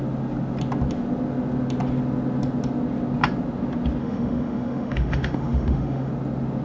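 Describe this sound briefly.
Computer keyboard keys and mouse buttons clicking at irregular intervals, over a steady low hum.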